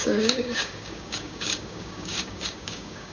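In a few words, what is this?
hairbrush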